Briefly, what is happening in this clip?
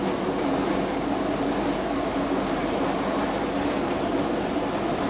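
Railway station platform ambience beside a standing sleeper train.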